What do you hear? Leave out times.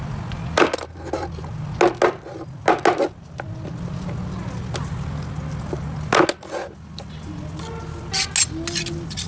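A large kitchen knife chopping raw chicken on a wooden cutting board.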